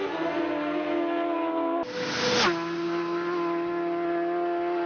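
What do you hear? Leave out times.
Racing motorcycles at high revs on a road course.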